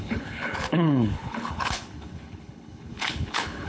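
Sharp clicks from spring airsoft pistols being handled: one click just before two seconds in, and a quick pair of clicks about three and a half seconds in. A short falling vocal sound about a second in is the loudest moment.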